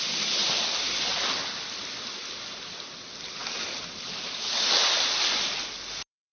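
Ocean surf breaking on a sandy beach: a steady wash of sea noise that swells twice as waves break, then cuts off abruptly near the end.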